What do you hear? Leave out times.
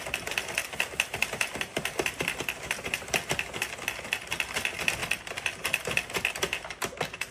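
48-pin plastic circular knitting machine being cranked for casting off, its needles clicking in a fast, even stream of small plastic clicks that ends just before the next speech.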